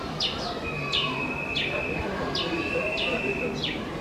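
A bird calling over and over. Each call is a quick falling note that runs into a short, steady, high whistle, coming roughly every half second.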